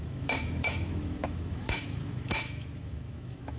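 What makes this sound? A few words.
hammer and chisel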